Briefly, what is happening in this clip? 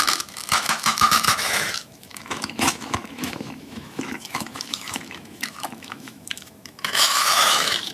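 Biting, crunching and chewing of a large meringue cookie, its dry shell crackling as it is gnawed.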